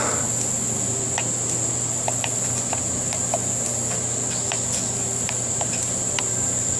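A steady high-pitched whine over a low steady hum, with faint irregular ticks about once a second.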